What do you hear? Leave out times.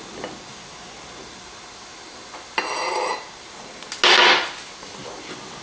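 Kitchen clatter: a few light knocks and clunks of utensils or dishes, a brief scraping rasp.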